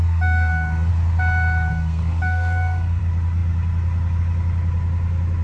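Ford Econoline van engine idling steadily just after starting, now that the crank-no-start is cured by a repaired body-to-frame ground. A dashboard warning chime beeps about once a second, three times, and stops about two and a half seconds in.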